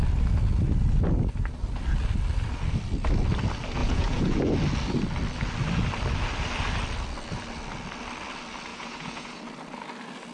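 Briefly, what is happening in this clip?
Wind rushing over the microphone of a camera on a moving bicycle, with tyre noise from riding a dirt track.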